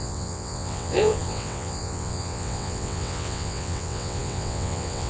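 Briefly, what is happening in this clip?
Steady high-pitched chorus of crickets and other insects.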